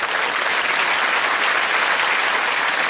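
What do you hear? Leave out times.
Studio audience applauding, a steady wash of many hands clapping.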